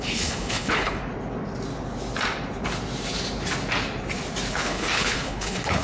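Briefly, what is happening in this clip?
Writing.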